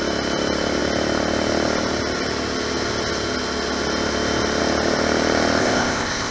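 Lifan 250 four-stroke pitbike engine running steadily under way, with a Yamaha YZ125 two-stroke dirt bike running alongside. The engine sound swells gently and eases off a little about six seconds in.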